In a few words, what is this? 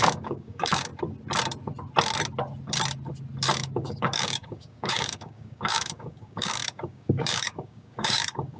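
ratchet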